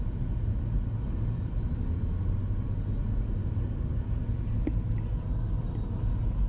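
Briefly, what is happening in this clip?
Car driving along a highway, its engine and tyres making a steady low rumble of road noise, with a few faint ticks.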